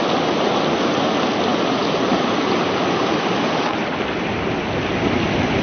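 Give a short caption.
A shallow mountain river rushes over rocks in whitewater rapids, a steady, loud rush of water.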